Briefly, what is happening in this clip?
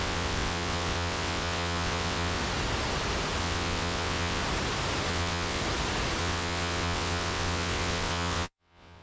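Waterfall rushing as a loud, steady wash of water noise.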